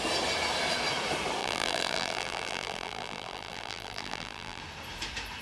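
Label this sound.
passenger train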